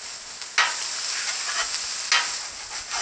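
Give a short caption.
Food sizzling on a hot Blackstone flat-top griddle.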